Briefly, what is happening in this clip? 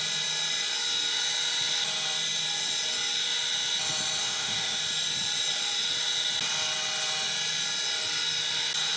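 Table saw running with a steady high whine, its blade cutting a row of shallow kerfs into a pine board.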